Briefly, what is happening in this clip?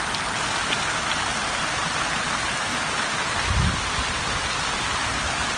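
Many water jets of a large public fountain falling and splashing into its basin: a steady hiss.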